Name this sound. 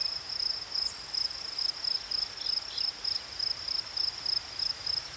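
chirping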